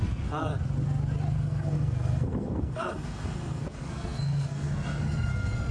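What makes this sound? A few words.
vehicle engine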